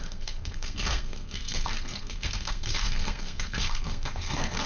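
Foil wrapper of a Clearly Donruss basketball card pack crinkling and tearing as it is pulled open by hand, with a run of irregular sharp crackles.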